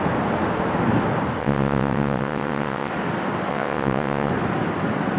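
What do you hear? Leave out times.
Wind gusting on the microphone over waves on the shore, a steady rushing noise.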